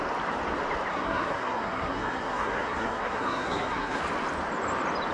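River water running over a shallow pebble bed: a steady rushing.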